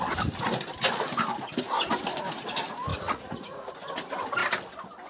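Domestic poultry clucking and calling at feeding time, with many short taps and clicks among the calls. The sounds thin out near the end.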